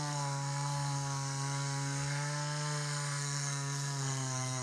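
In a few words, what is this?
chainsaw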